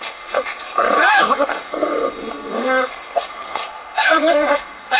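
Dogs playing, with yips and whines: short high calls that rise and fall, about a second in, again near three seconds and several more in the last second and a half.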